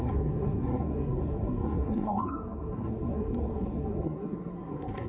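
Steady engine and road rumble of a car heard from inside the cabin while driving. About two and a half seconds in, a short three-note chime rises in pitch. The low rumble drops away about four seconds in.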